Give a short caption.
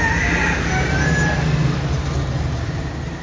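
Rooster crowing.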